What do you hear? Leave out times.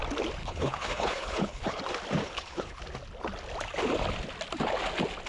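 A small hooked shark thrashing at the water's surface.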